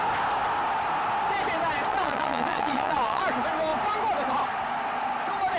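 Home stadium crowd cheering a goal: a steady, dense roar of many voices shouting at once.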